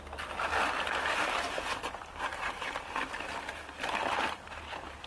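Newspaper rustling and crinkling as it is unwrapped from around a plant, with brief louder bursts of crumpling.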